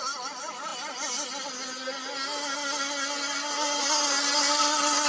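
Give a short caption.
Motor of a model shrimp boat running with a steady whine.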